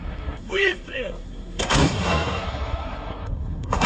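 Gunfire and shell explosions: a heavy blast about halfway through and another at the very end, each followed by a rumbling tail. A short whistle that rises and falls is heard twice about a second in.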